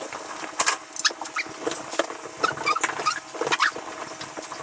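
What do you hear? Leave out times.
A towel rubbing and rustling over freshly bathed English Springer Spaniel puppies.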